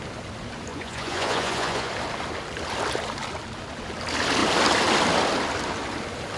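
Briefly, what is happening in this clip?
Small sea waves breaking and washing up a sandy beach.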